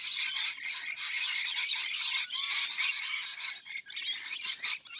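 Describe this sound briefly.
Rainbow lorikeets screeching and squabbling in long harsh bouts, broken by short pauses.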